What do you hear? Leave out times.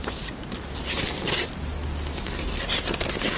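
Paper pages of a model kit's instruction booklet rustling as they are turned.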